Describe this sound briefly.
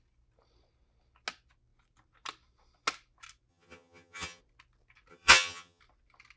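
Plastic back plate of a DSC HS2LCDPN wired alarm keypad being handled and pressed on: a series of sharp plastic clicks and snaps among light handling ticks.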